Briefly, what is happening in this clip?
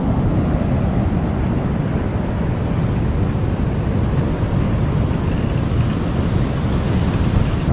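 Surf breaking and washing over rocks, a steady rush of ocean noise mixed with wind buffeting the microphone.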